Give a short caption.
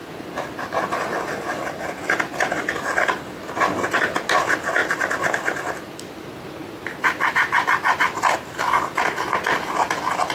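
Sharp clicks and taps from handling a plastic eyeshadow palette.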